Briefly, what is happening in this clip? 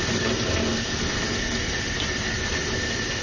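Hot water running steadily over aburaage fried tofu in a bamboo colander in a sink, rinsing off the surface oil.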